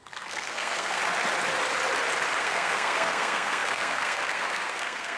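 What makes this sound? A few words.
audience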